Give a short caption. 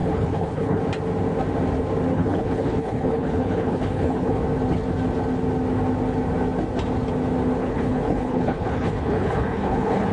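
Electric locomotive running at about 50 km/h, heard from inside the cab: a steady mechanical hum with a few faint clicks from the wheels.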